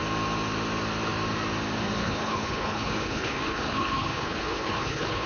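Steady mechanical hum of a running machine, even in level and holding a few constant tones, with one faint click about three seconds in.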